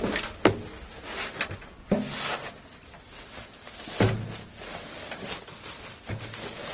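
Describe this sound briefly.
Soil tipped and shaken out of woven potato-growing sacks into a metal wheelbarrow.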